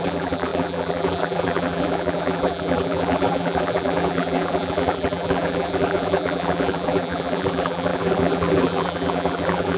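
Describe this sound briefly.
Daytime fireworks display: a continuous dense barrage of crackling bangs from bursting shells and firecrackers.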